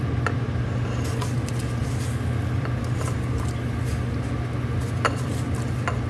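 A steady low kitchen rumble with light scattered taps and clicks as chopped onions are scraped off a plate and dropped into a stainless-steel pot of water. One sharper click comes about five seconds in.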